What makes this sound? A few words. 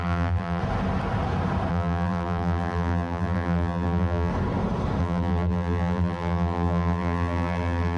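coach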